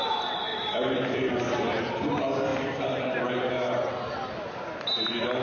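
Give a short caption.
Wrestling referee's whistle blown in a gym.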